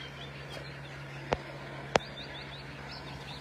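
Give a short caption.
Small birds chirping faintly over the steady low hum of a helicopter overhead.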